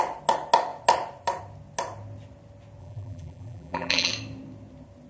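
About seven sharp, ringing metal taps, roughly three a second, as a connecting-rod cap on a stripped four-cylinder engine's bottom end is knocked loose to get at the rod bearing. A short scraping swish follows about three and a half seconds in.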